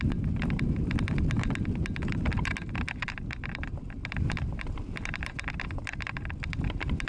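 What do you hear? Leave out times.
Mountain bike riding fast down a bumpy dirt singletrack: a steady low rumble of tyres and wind on the microphone, with a dense, irregular run of sharp clicks and rattles from the bike shaking over the rough ground.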